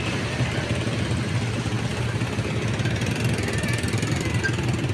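Vehicle engines idling: a steady low rumble, with a short break at the very start.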